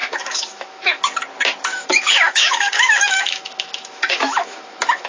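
Stirring a drink in a plastic cup with a thin stirrer: irregular clicks and knocks of the stirrer against the cup, with a wavering squeak about two seconds in.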